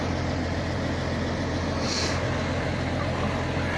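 Heavy diesel engine idling steadily, with a brief hiss about two seconds in.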